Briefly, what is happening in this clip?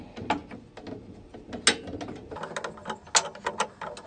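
Hand screwdriver turning a screw into a wooden sewing-machine cabinet.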